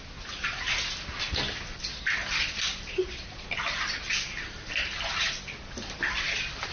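Water splashing in a small plastic tub as a kitten is washed by hand, in short irregular splashes.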